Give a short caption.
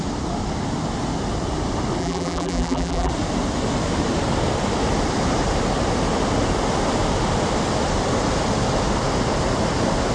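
Muddy floodwater pouring over a dam's spillway crest and crashing into the river below, a loud steady rush of water discharged to release excess.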